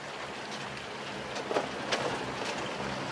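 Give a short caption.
Old ZIL-164 dump truck's inline-six petrol engine running as the truck drives over rough, rutted ground.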